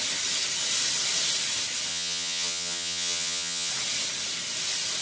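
Food frying in a wok over a gas flame, a steady, loud sizzle as it is stirred with a spatula.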